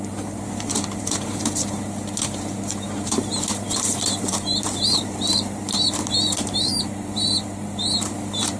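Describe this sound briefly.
Pigeon squab peeping.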